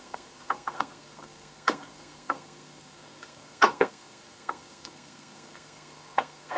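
About ten light, irregular clicks and ticks from the open, powered CRT TV chassis and the wiring being handled on it, over a faint steady hum.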